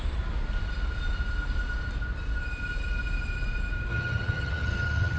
cologne, ubiering, strassenbahnwendehammer
soundmap: cologne/ nrw
wendehammer der strassenbahnen, verkehr der rheinuferstrasse, passanten
project: social ambiences/ listen to the people - in & outdoor nearfield recordings